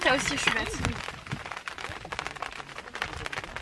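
A woman's voice briefly at the start, then a person chewing a mouthful with low outdoor background noise.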